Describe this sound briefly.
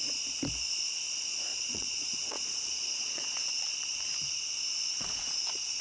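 Steady chorus of crickets and other night insects, several trilling tones layered together, with scattered light knocks and rustles of someone moving about.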